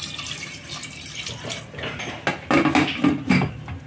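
Water pouring into an aluminium pressure cooker over raw mutton pieces, then the metal lid clattering in a series of sharp knocks as it is fitted and clamped shut.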